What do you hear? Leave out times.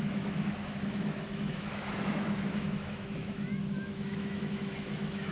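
Steady low drone of a motorboat engine.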